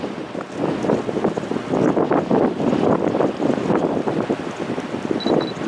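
Gusty wind buffeting the microphone in irregular knocks, over faint sound of an approaching Norfolk Southern EMD locomotive and its train; two brief high squeaks near the end.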